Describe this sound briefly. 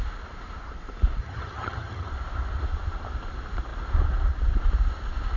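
Wind rumbling on an action camera's microphone while snowboarding downhill, over the hiss and scrape of a snowboard sliding on packed snow.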